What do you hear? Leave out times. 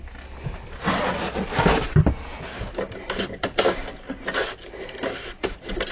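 Hands working in a yacht's bilge, fitting the depth-sounder transducer back into its through-hull housing: irregular clicks, knocks and rustles of plastic and cable.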